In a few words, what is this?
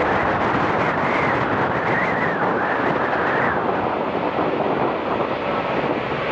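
jet engine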